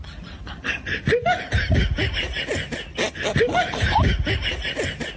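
Several people laughing, a run of short snickers and chuckles overlapping one another.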